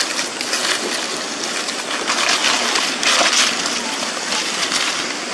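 Dry fallen leaves rustling and crackling under a baby macaque's steps, loudest around the middle.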